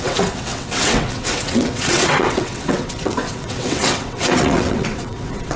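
Supplies being handled on a countertop: a few bursts of plastic rustling and light knocks, the loudest just under 2.5 seconds in, over a faint steady hum.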